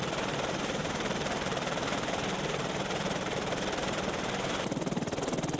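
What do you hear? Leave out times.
AH-64D Apache Longbow attack helicopter running, its twin turboshaft engines and rotors making a steady, dense noise.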